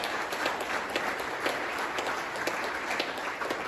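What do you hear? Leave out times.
Audience applauding, the clapping slowly thinning out and fading.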